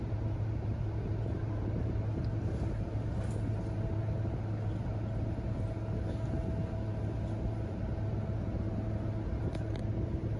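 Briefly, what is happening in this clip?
Scania K230UB city bus's diesel engine idling steadily, heard from inside the passenger cabin as a low, even hum.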